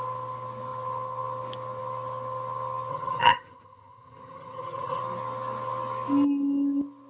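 Steady electrical hum and whine with hiss from an open microphone on a video call. It cuts out suddenly about halfway through and fades back in a second later. A short, low, steady tone sounds near the end.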